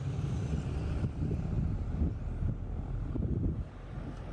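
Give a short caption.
Van driving in town.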